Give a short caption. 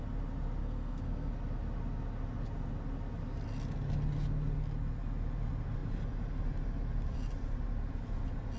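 A car driving along a road: a steady engine and tyre rumble.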